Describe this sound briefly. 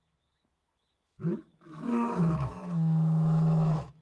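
Male lions roaring in a long bout.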